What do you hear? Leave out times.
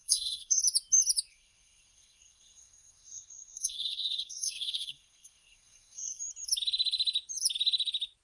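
Crested tit calling.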